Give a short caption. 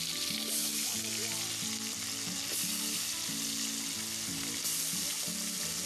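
Marinated chicken pieces frying in hot oil in a large metal wok over a wood fire, sizzling steadily.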